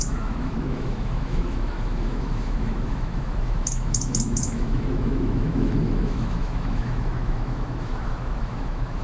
outside John Hansard Gallery, Southampton - outside John Hansard Gallery
Salisbury Rd, Southampton, UK, 3 January 2012